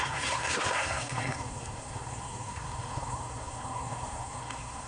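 Plastic bucket scooping and tossing muddy water out of a shallow pool: a few splashes and sloshes in the first second and a half, the loudest about a second in, then only faint steady background.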